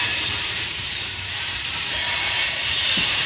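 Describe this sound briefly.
Freight cars (tank cars and covered hoppers) rolling past on a curve, their steel wheels hissing and squealing against the rails over a low rumble.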